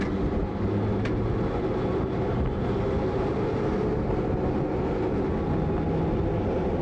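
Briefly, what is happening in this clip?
Electric tram running fast, heard from inside the car: a steady rumble with the body and window grille rattling and the wheels clattering over the track, with sharp clicks now and then.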